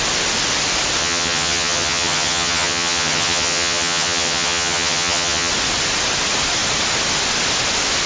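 Analog TV static: a steady hiss of white noise that cuts off suddenly near the end.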